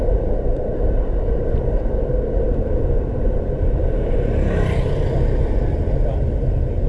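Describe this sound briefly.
A car driving on city roads: steady rumble of tyres and engine, with several brief whooshes.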